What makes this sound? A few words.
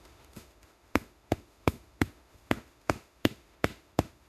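hand patting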